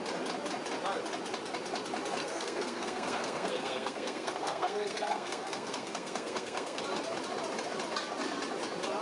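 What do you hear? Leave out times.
Indistinct background voices over a steady, fast, rhythmic mechanical clatter.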